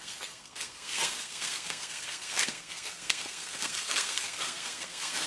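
Pink plastic packaging bag crinkling and rustling in the hands as a gauge is unwrapped from it, with irregular sharp crackles.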